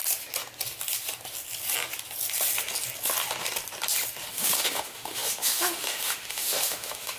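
Cardboard collector box and its plastic packaging crinkling and rustling as they are pried open by hand, in irregular crackles.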